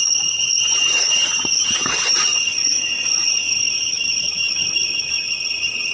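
Insects chirring in steady high-pitched tones, one of them pulsing about twice a second. Leaves rustle in the first couple of seconds as someone moves through the plants.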